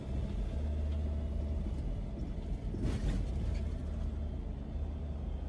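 A car being driven: a steady low road rumble, with a brief rush of noise about halfway through.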